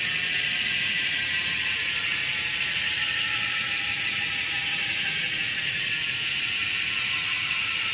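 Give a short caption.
Freehub of a deep-section carbon road-bike rear wheel spinning freely off the ground, its pawls clicking so fast they merge into one steady buzzing whir. It starts abruptly and drops slowly in pitch as the wheel coasts.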